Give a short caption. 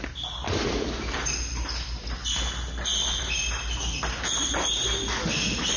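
Table tennis balls clicking sharply and irregularly off rackets and tabletops in rallies, from this table and the neighbouring ones.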